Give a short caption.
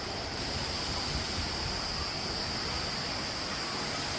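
Running water rushing steadily, with a constant high hiss and no breaks.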